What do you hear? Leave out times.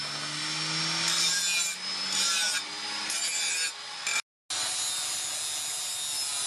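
Electric angle grinder with an abrasive disc grinding and smoothing a steel cleaver blade.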